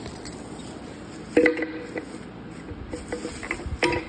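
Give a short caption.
Unpacking a cardboard parcel.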